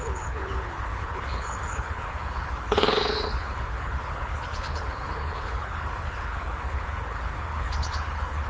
ratingen, frommeskothen, waldfriedhof 02
specht mittags, im hintergrund verkehrsgeräusche der autobahn 44
soundmap nrw:
social ambiences/ listen to the people - in & outdoor nearfield recordings